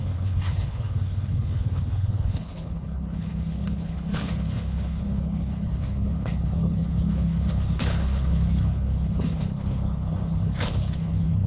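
Steady high-pitched drone of insects, with a few sharp clicks or snaps scattered through it.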